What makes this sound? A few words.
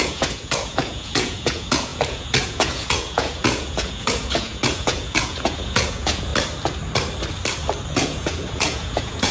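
takraw ball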